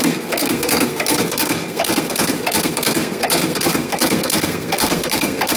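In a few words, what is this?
insertion machine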